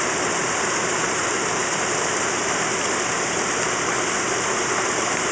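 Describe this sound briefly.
Small waterfall spilling over rocks into a pond, a steady rush and splash of water.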